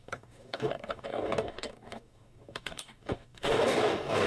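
Handling sounds of an Ethernet cable being plugged into the back of a router: a series of small plastic clicks and knocks, then about a second of louder rustling and scraping near the end as a hand moves over the router and its cables.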